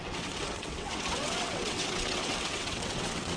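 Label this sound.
rain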